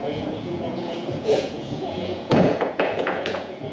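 Thrown hatchet hitting a wooden target board with a sharp thud about two and a half seconds in, then a quick run of clattering knocks as it drops and bounces on the plywood lane floor without sticking. A lighter knock comes a second earlier.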